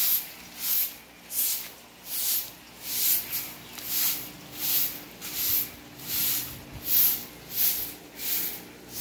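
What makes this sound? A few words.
dusting cloth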